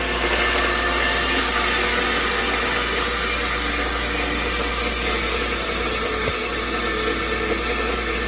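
Ground bison patties sizzling on a George Foreman electric contact grill, a steady hiss.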